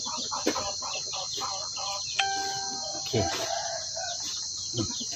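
Chickens clucking in short, repeated calls, with one long, steady call a little past the middle, over a constant high-pitched buzz of insects.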